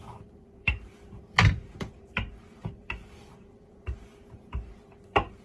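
Wooden rolling pin clacking and knocking on a wooden cutting board as dough is rolled out: about a dozen sharp, irregular clicks, the loudest about one and a half seconds in and near the end.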